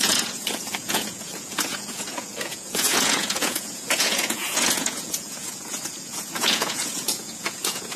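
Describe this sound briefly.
Split bamboo strips clacking and rattling against each other as they are handled and woven into a wall panel.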